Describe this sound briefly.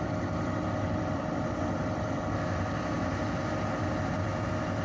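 Diesel engine of a Putzmeister 42 m truck-mounted concrete pump running steadily, driving its hydraulic pump, with a steady whine over the engine hum. The hydraulics are moving the boom, exercising the freshly repaired boom cylinders no. 1 and 4.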